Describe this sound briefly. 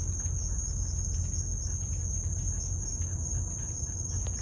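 Night chorus of crickets: a continuous high-pitched trill that holds steady throughout.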